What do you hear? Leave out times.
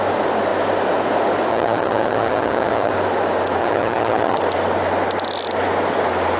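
Steady rushing of a wide river's current flowing past. A few faint short clicks come through it.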